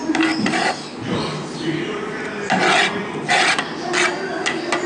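Kitchen knife scraping and chopping on a plastic chopping board in several short, separate strokes, gathering and cutting soft chopped drumstick (moringa pod) flesh.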